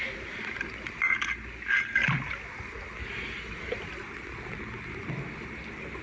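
A small die-cast toy car dropped into a swimming pool: a few short splashes and plops a second or two in, then only faint background noise.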